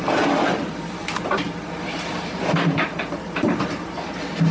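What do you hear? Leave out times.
Bottom freezer drawer of a Samsung French-door refrigerator being handled on its pulled-out slide rails.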